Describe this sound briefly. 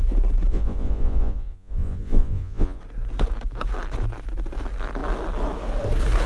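Skis sliding and scraping over packed snow, with a steady low rumble of wind on the microphone and many sharp knocks.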